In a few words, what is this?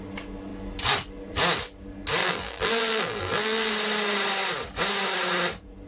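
drill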